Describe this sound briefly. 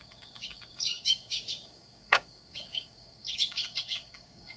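Small birds chirping in frequent short bursts, over a faint steady high-pitched tone.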